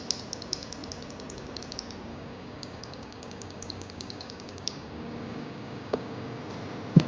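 Quick runs of small, sharp plastic clicks and ticks from a Cherry Orange mechanical keyboard switch being worked between the fingers. Near the end come a few louder knocks as switches are pressed into the keyboard plate.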